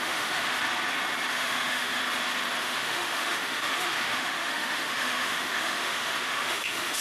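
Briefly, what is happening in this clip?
Twin-shaft industrial shredder running steadily.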